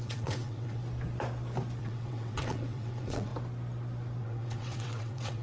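Latches of a molded plastic hardshell guitar case being snapped open and the lid handled: a series of sharp clicks and snaps, mostly in the first three seconds and once more near the end, over a steady low hum.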